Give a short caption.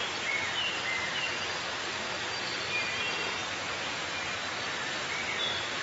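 Outdoor spring ambience: small birds chirping off and on over a steady background hiss.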